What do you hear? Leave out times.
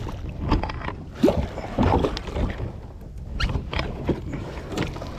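Scattered small knocks and clatter of gear handled on a fishing kayak.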